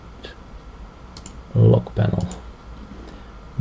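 A few faint, separate clicks of a computer mouse as a settings checkbox is clicked, with a brief low hum of voice about two seconds in.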